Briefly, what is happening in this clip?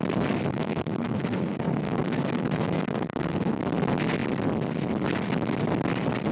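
Strong wind buffeting the microphone: a loud, continuous low rumble of wind noise.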